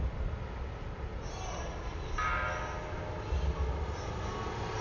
東興宮, 新北市貢寮區福隆里 - In the temple
In the temple
Zoom H4n+ Rode NT4